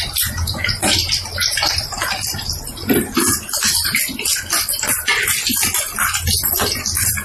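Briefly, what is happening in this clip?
Battered sardine-and-egg fritters frying in hot oil in a wok, sizzling with many small crackles and pops.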